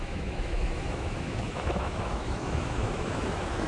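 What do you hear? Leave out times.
Wind buffeting the microphone over the rushing water of a ship's churning wake.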